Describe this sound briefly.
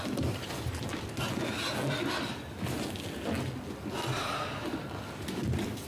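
Irregular knocks, thuds and scuffs of a dancer moving on a wooden floor, with breathing.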